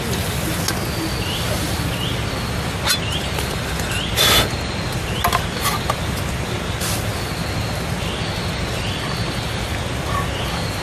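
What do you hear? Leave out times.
Scattered knocks and clicks of a wooden stick and metal camp cookware being handled, ending in a quick run of clinks as a utensil works in a metal pot.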